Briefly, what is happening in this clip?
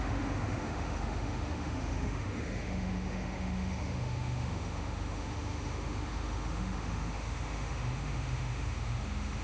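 Heavy diesel engine of a sand-pumping barge running steadily under load.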